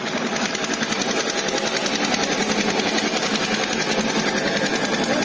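A fast, even mechanical rattle with many beats a second, holding steady throughout.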